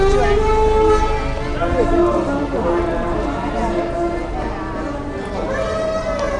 Soundscapes > Urban
Recorded in Florence using TASCAM DR-05XP